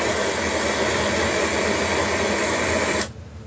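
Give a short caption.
A few sharp clicks.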